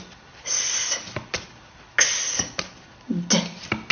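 A woman saying single phonics letter sounds, including two long hissing letter sounds and a short voiced one near the end, with light clicks from flashcards being handled.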